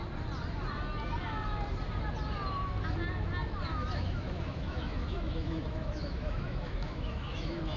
板橋石雕公園, Banqiao Dist., New Taipei City - Children Playground
in the park, Children Playground, Bird calls